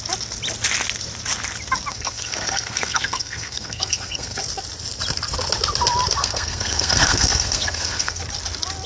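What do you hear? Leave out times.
Pigeons, chickens and a duck feeding together on scattered grain: wing flapping, hen clucking and many small ticks of pecking, with a few louder bursts of flapping wings.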